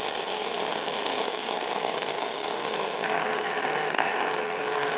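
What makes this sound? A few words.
welder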